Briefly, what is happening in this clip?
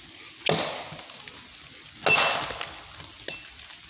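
Tramontina machete chopping into a dead wooden branch laid across a log.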